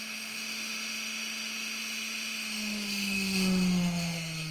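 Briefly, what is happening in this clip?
A 24-volt high-speed permanent-magnet DC motor, run without load from an arc welding machine's DC output well above its rated voltage, whines as it spins.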